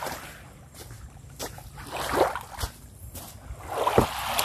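Small waves lapping at a sandy shore, coming in soft swells every second or two, with a few light clicks between them.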